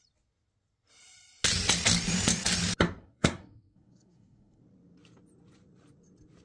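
Cordless impact driver running in one loud burst of about a second and a half, then a short second burst, while the engine is taken apart. A faint steady hum follows.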